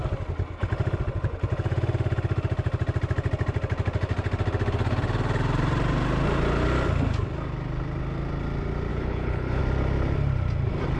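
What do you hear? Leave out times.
Motorcycle engine running as the bike is ridden along a paved lane, gathering speed.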